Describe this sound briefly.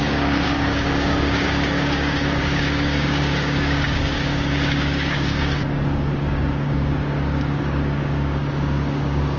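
A chainsaw revs up loudly.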